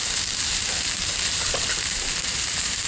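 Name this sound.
frying steak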